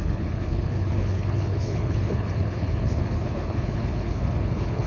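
Scania K230UB bus's five-cylinder diesel engine and road noise heard from inside the cabin while the bus drives along at a steady pace: a continuous, even low drone.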